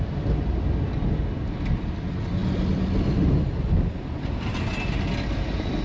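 Steady low rumble of a car's engine and tyres, heard from inside the cabin while creeping through city traffic.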